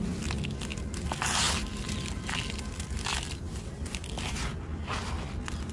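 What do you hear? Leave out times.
Dry, crumbly mud being squeezed and crushed by hand, its grains and dust pouring back down in an irregular string of gritty crunching rushes.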